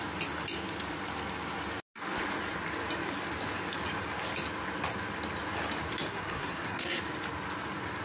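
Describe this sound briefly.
Steel ladle stirring a simmering curry in a steel kadai, over a steady sizzle, with a few sharp clinks of the ladle against the pan.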